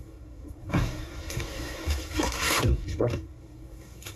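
Paper and craft tools being handled on a desk: rustling from about a second in, with a sharp knock a little before three seconds and a few lighter knocks after it.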